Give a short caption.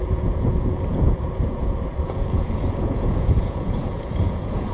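Wind buffeting the microphone of a camera riding on a moving bicycle, with the tyres rumbling on the road surface.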